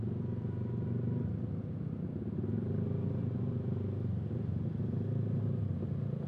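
Yamaha R15 V3's 155 cc single-cylinder engine running steadily at low revs while the motorcycle cruises slowly in third gear.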